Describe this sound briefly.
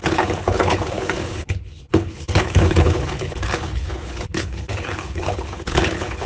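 Homemade blue-dyed gym chalk blocks being crushed and crumbled in the hands: continuous crunching and crackling.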